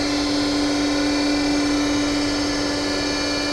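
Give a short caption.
Emcoturn 140 CNC lathe running a program in the air, its axes driven by DMM DYN4 AC servos.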